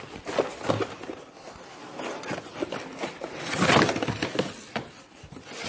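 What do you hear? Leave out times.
Cardboard box flaps scraping and crackling as a wooden scale-model bus is slid out of the box, with a few sharp knocks.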